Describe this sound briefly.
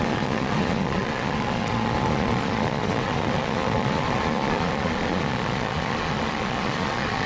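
Cabin noise of a JR Kyushu 813 series electric train running at speed.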